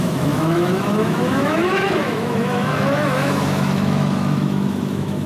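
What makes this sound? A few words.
sports car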